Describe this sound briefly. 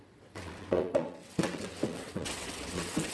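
Household objects being handled and cleaned: irregular knocks and clatter of containers set down and moved, mixed with brief rubbing and scrubbing noises.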